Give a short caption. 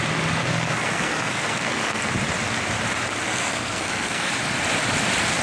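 Torrential rain pouring onto a flooded street, a steady hiss of falling and running water.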